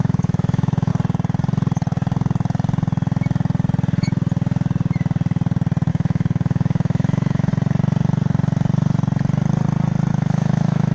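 A small engine running steadily, a low, fast-pulsing drone.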